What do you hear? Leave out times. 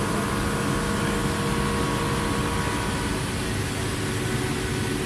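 Steady mechanical hum and hiss of a powered-on Mazak VARIAXIS 500-5X machining center.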